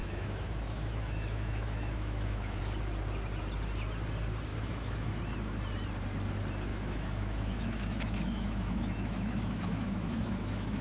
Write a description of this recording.
Rio em Barca dAlva, Portugal. Mapa Sonoro do Rio Douro Douro, Barca dAlva Douro River Sound Map